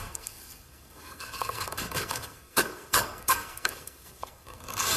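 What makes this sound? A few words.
chisel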